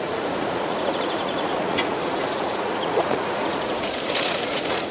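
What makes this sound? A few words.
plastic bag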